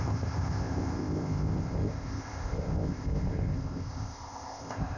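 Heavy-duty wrecker's engine running under load while its hydraulic winch pulls a stuck work truck, a rumbling drone with a steady whine setting in about five seconds in.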